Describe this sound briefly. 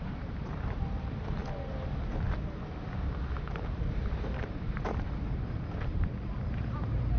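Outdoor street ambience.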